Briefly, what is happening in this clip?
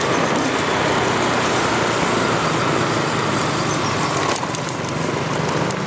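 Motor vehicle travelling along: steady engine and road noise.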